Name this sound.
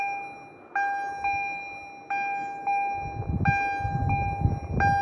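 level crossing bell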